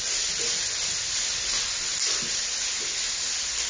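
Stir-fry vegetables sizzling steadily in a hot wok, with one sharp knock about two seconds in.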